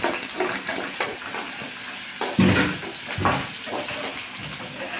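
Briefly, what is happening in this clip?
Chopped onions sizzling in hot oil in an aluminium kadai, stirred with a wooden spatula that scrapes and taps against the pan.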